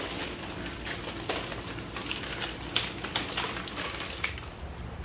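Live fish flapping in a plastic basket as a keep net is lifted out of it, with water dripping: a run of irregular sharp taps and slaps over a wet rustle, loudest about three seconds in.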